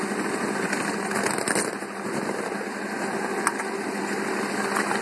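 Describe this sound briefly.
Ride-on scale model locomotive running along its track: a steady mechanical drone from the drive, with scattered clicks from the wheels on the rails.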